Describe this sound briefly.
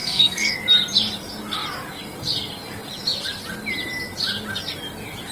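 Small garden songbirds chirping and twittering, many short high calls overlapping one another throughout.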